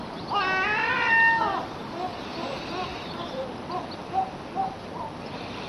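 Gull calling: one long, wavering cry with a ringing, overtone-rich tone lasts just over a second, starting about half a second in. A series of short, fainter calls follows.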